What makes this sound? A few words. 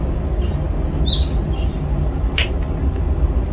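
ambient noise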